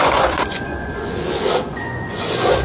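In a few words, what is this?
paper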